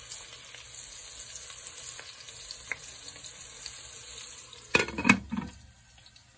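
Beef chunks sizzling steadily in a metal stockpot on low heat. About four and a half seconds in, a metal lid clanks a few times as it is set onto the pot, and the sizzle then goes faint and muffled under it.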